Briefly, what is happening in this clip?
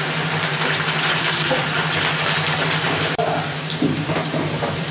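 Gobi 65 (besan- and corn-flour-coated cauliflower) deep-frying in hot oil.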